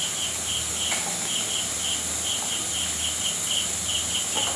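Crickets chirping in short, even pulses, several a second, over a steady high hiss and a low hum.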